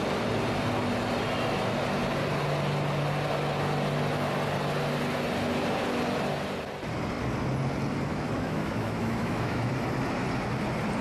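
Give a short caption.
BTS Skytrain electric train pulling into an elevated platform, its motors giving a steady hum with several held tones.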